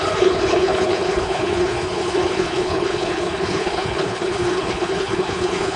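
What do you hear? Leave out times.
Loaded freight wagons of a Class 70–hauled train rolling past. It is a steady drone with a low hum that slowly fades as the train draws away.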